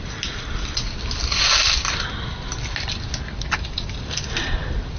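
Footsteps crunching on dry, gravelly ground, with one louder crunch about one and a half seconds in and scattered light clicks around it.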